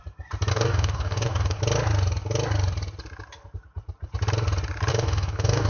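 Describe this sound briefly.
Yamaha Crypton Z motorcycle's single-cylinder four-stroke engine running.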